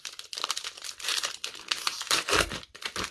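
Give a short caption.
Foil trading-card pack wrapper being torn open and crinkled by hand.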